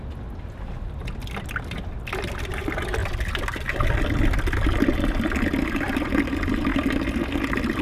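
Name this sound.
pouring water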